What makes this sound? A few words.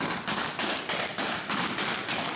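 firecracker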